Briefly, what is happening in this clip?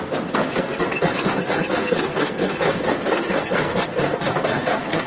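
CDI C60 concrete crusher running, with a rapid, even knocking over a steady engine drone.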